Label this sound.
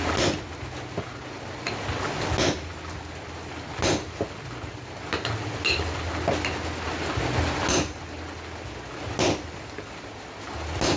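sledgehammer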